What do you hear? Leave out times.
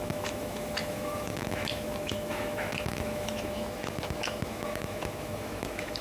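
Close-up hand-eating sounds: fingers mashing and mixing rice with fried fish on a plate, giving clusters of wet, crackling clicks.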